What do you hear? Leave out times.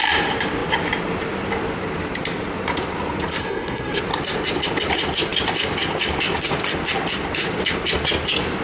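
Aerosol brake cleaner (CRC Brakleen) sprayed in several loud hissing bursts onto an oil pump to flush out silicone debris.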